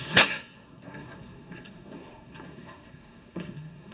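Scattered metallic clicks and knocks from hands working the controls of a 1928 Modaag D4 stationary diesel engine that is not yet running, with one loud sharp noise about half a second in and a knock near the end.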